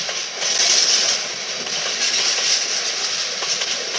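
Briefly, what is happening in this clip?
Freight train of covered hopper wagons rolling past: a steady rush of steel wheels on the rails, full of small clicks and rattles.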